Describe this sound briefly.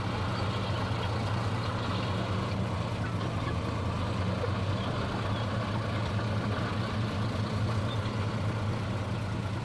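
Heavy diesel engine of earthmoving machinery running steadily: a loud, constant low drone.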